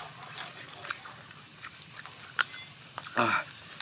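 Steady high-pitched chirring of insects in the surrounding forest, gently pulsing. It is broken by a sharp click about two and a half seconds in and a short bit of a person's voice about three and a half seconds in.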